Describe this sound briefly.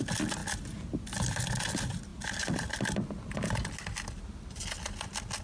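A gerbil gnawing on a cardboard paper-towel tube: rapid, crisp crunching clicks in bursts, broken by a few short pauses.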